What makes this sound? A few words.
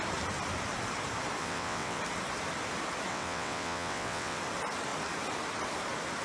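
rain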